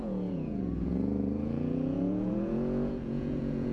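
2009 Yamaha R1's crossplane inline-four through a Hotbodies MGP stainless and carbon aftermarket exhaust, ridden hard. The engine note falls for about a second, rises steadily under acceleration for about two seconds, then dips about three seconds in and holds steady.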